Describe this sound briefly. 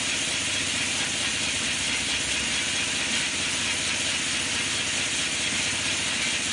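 Rotary cap slitting and folding machine running steadily, its turret turning as it slits and folds the tamper-evident rings of plastic bottle caps, giving a continuous fast mechanical clatter.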